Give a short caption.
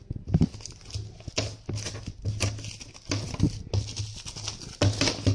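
Plastic shrink-wrap crinkling and tearing as it is pulled off a DVD case, an irregular run of crackles throughout.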